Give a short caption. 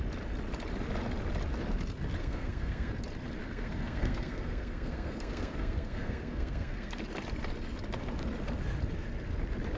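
Mountain bike ridden fast down a dirt singletrack: steady rush of wind buffeting the microphone, with tyres running on dirt and many quick rattles and clicks from the bike over bumps.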